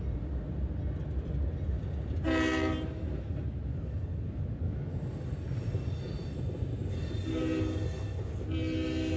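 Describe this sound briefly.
CSX diesel-powered intermodal freight train approaching and passing close by: a rumble builds.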